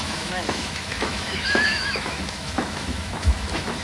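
Room noise of a seated audience in a large hall: scattered knocks and shuffles with faint murmuring over a steady low hum. A brief wavering squeak comes about halfway through, and a single low thump near the end is the loudest sound.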